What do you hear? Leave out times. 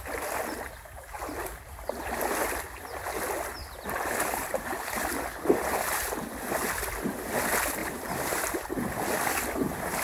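Boots wading through floodwater running down a hiking trail: a regular slosh and splash with each stride, over the wash of the flowing water.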